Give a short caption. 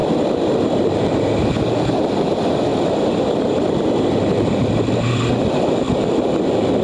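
Motorcycle riding at speed: steady wind rush over the camera microphone with the engine's drone underneath, its pitch shifting a little now and then.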